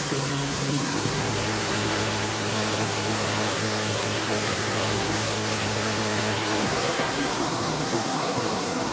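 Steady industrial noise of a hot rolling mill at work, an even rushing sound with a low hum that holds for several seconds and stops past the middle.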